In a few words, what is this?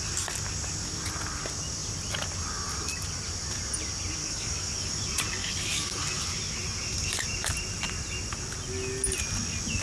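water pouring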